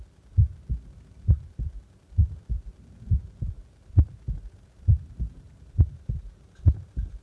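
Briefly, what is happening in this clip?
Human heart at rest, beating steadily.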